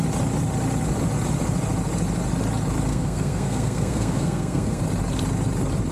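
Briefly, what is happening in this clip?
A motor vehicle's engine running steadily, with an even low hum and road or wind noise throughout.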